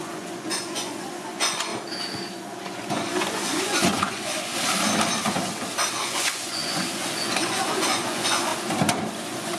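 Hard shellfish shells, scallops and clams, clinking and clattering against each other in a plastic basket as gloved hands scrub them under running tap water, with the water's splashing from about three seconds in. Before that, a few light taps and knocks on a cutting board.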